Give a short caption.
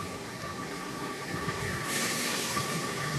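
Automatic vertical form-fill-seal coffee-bean packaging machine running: a steady mechanical noise with a thin, constant high whine.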